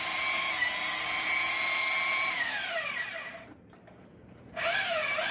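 Makita cordless drill running: its motor whine holds steady for about two and a half seconds, then winds down and stops. After about a second's pause it starts again, its pitch rising and falling.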